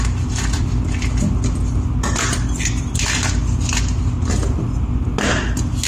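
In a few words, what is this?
powder block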